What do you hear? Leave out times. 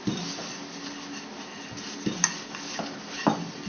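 Wooden rolling pin rolling out a thin sheet of dough on a board.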